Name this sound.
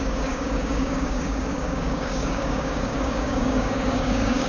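bees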